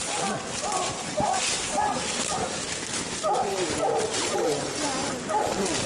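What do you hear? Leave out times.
Coonhounds barking treed, a steady string of short barks.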